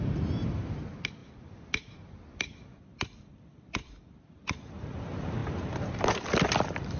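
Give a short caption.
Hammer tapping on rock nodules: a string of sharp, irregular strikes in several bursts, over a low background rumble.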